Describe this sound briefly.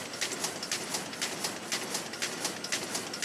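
Dakiou HBJ-D800 paper carton erecting machine running at speed.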